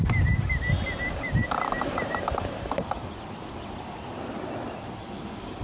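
Arctic terns calling: a thin, short note repeated about four times a second, broken a little after one and a half seconds in by a harsh rasping call, then a few sharp clicks. A brief low rumble about half a second in.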